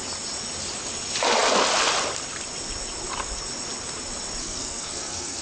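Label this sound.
cast net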